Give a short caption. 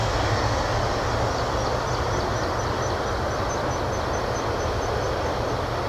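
Boeing 757-223's Rolls-Royce RB211 turbofans as the airliner rolls out after landing.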